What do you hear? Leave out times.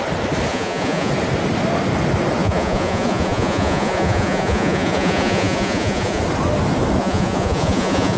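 Ocean surf breaking and washing up a sandy beach, with wind buffeting the microphone.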